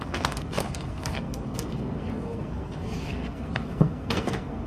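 Paper and plastic wrapping rustling as a card-covered postcard book is slid out and handled: scattered crinkles and light taps, bunched near the start and again about three and a half seconds in.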